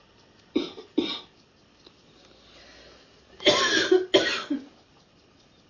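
A person coughing: two short coughs a little under half a second in, then a louder double cough around three and a half seconds in.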